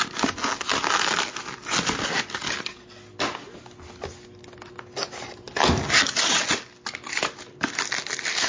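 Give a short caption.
Cardboard trading-card boxes being torn open and the packs' wrappers crinkling as they are pulled out and handled, in irregular bursts of tearing and rustling.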